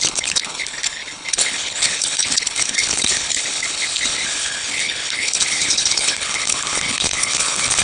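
Scattered metallic clicks, clinks and light knocks as a metal pulley sheave and small hand tools are handled on a workbench.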